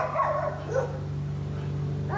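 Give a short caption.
Dogs barking.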